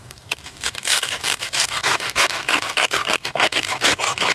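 A knife sawing through the hard crust of a freshly baked loaf of bread: quick, rasping back-and-forth strokes that start about a second in, after a couple of light clicks.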